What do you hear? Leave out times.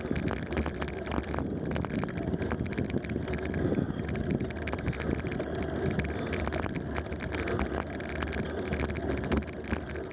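Bicycle riding on asphalt: a steady rumble of tyres and road with wind on the microphone, and frequent small rattles and clicks all the way through.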